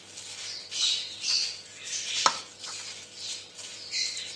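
A plastic-gloved hand squishing and rubbing a wet spice paste against a ceramic plate: a string of short, irregular squelching and rubbing sounds, with one sharp click about halfway through.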